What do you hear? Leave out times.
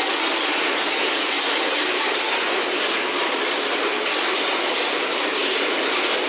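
Skyrail rope-driven suspended transit car running, heard from inside the cabin: a steady rattling noise with a rapid, uneven patter of clicks.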